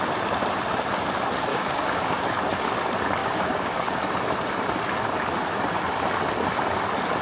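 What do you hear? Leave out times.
Shallow river running fast over stones, a steady rushing of water.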